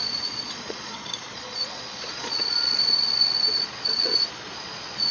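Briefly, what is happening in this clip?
High-pitched whine of an RC model excavator's drive, a 1:16 Komatsu PW180, starting and stopping and shifting slightly in pitch as the machine slews and swings its boom.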